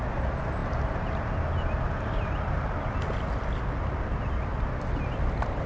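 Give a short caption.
Steady outdoor background noise, a low rumble under a hiss.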